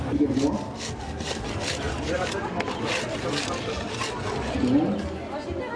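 Indistinct background voices with many short, irregular scraping and rubbing noises.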